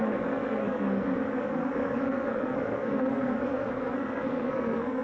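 Honeybees from an opened hive buzzing in a steady mass hum, many wingbeats overlapping.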